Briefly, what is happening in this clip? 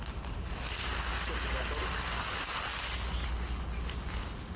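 Thousands of plastic dominoes toppling in a chain reaction: a continuous clicking clatter.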